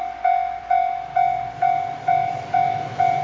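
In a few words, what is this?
level crossing bell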